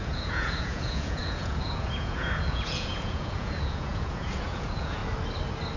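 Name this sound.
crow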